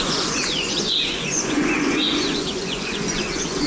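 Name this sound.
bird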